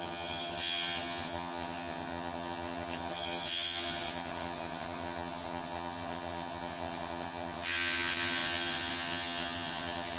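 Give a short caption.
Class 37 diesel locomotive's English Electric V12 engine running steadily.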